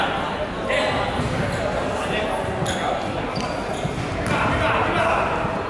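Players and spectators talking in a large sports hall, with a basketball bouncing on the hardwood court.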